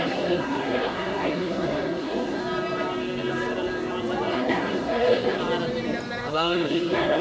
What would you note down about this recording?
Turbo Qur'an. During ramadan boys and young men take out on the streets and start to recite the Holy Book at an incredible speed. Here some examples